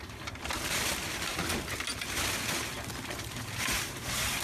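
A combination padlock clicking open on a boat's wooden companionway hatch, followed by the clatter and scraping of the hatch being opened: several irregular knocks with rustling in between.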